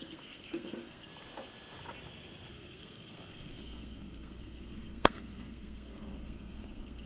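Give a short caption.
Steady high insect chorus.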